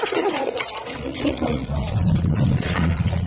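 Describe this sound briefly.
A pony's hooves on a gravel arena as it moves under a rider.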